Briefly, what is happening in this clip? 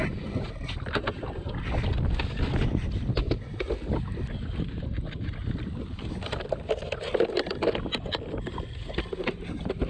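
Gear handling on a boat deck, with clicks and knocks over wind rumble on the microphone.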